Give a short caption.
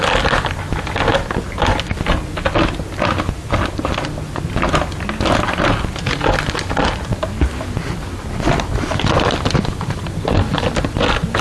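Kittens pawing and scrambling over a plastic-wrapped pack of soda bottles, making irregular crinkling and crackling of the plastic wrap with scattered sharp taps.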